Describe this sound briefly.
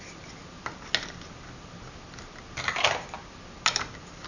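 Large plastic Mega Bloks First Builders blocks clicking and clattering as they are handled and pressed onto one another, in short bursts of several knocks with pauses between.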